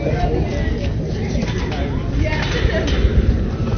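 Outdoor ballfield ambience: a steady low rumble with faint, distant voices of players and spectators, loudest about two and a half seconds in.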